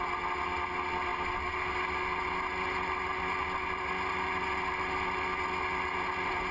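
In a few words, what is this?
motorcycle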